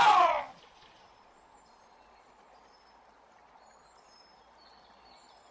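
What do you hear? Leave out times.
Asian elephants trumpeting.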